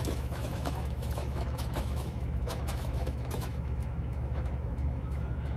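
A horse and a person walking on sandy dirt: a run of short, soft steps that thin out and stop about four seconds in as the horse is halted. A steady low rumble sits underneath.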